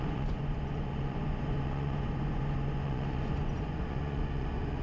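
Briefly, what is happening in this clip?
Road vehicle running at cruising speed, heard from inside the cabin: a steady engine drone with a low hum over road and tyre noise.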